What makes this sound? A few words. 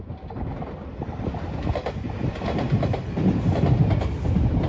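train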